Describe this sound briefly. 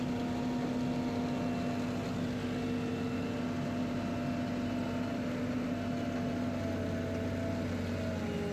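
Excavator's diesel engine running steadily, with a constant low hum and fainter tones that waver slightly as the machine works, heard from inside the operator's cab.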